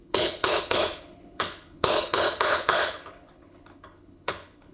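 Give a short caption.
Hammer striking a rounded-off chisel to tap a governor cover down into a 700R4 automatic transmission case, working around the cover's edge where it still sits with a small gap.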